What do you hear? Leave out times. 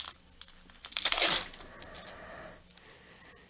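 Glossy plastic wrapper of a Panini Hoops basketball card pack crinkling as it is handled.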